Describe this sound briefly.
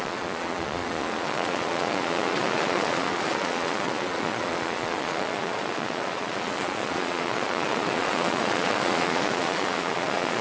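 Ocean surf breaking and washing over shoreline rocks.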